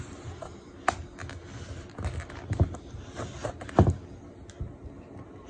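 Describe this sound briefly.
Handling noise: rubbing and rustling with scattered light taps and knocks as a boxed graphic novel is turned and moved by hand.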